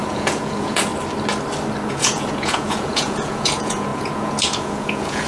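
A person biting and chewing a cream-topped pastry close to the microphone: a string of crisp crunches and wet mouth clicks, about two a second, thinning out in the last second.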